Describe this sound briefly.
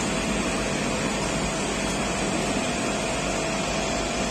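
Steady mechanical hum and rushing noise with a faint constant tone, unchanging throughout.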